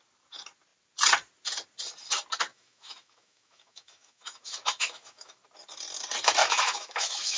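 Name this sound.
paper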